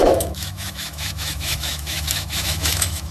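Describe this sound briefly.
Hand saw cutting thin dry branches with quick rasping strokes.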